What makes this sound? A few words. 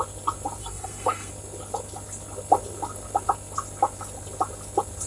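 aquarium air pump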